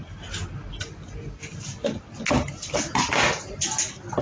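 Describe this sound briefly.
Scissors snipping through a hair dryer's switch wires.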